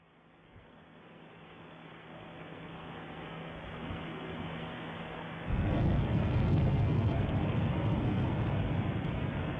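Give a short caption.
Explosion at Popocatépetl volcano, heard through an amplified webcam microphone. A steady hiss with a low hum builds up.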